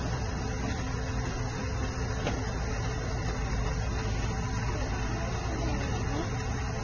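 Steady hiss with a low mains hum underneath and no distinct event, apart from one faint click nearly two and a half seconds in.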